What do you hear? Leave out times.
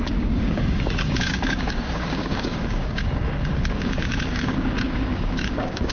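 Mountain bike descending a dirt trail at race pace: wind rushing over the on-board microphone, tyres rolling on dirt, and the bike clattering with many sharp clicks over bumps.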